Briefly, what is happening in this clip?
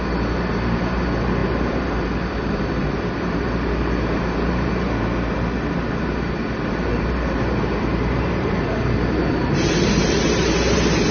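Campbell Hausfeld 10 hp rotary screw air compressor running steadily: a low motor-and-fan hum with a few thin steady whining tones.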